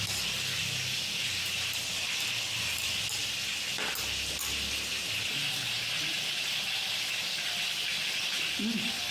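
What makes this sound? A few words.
spoon on plate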